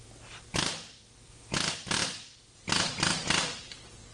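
Air-powered hand tool on a shop air hose, worked against a metal part held in a bench vise. It runs in several short, loud bursts with gaps between them.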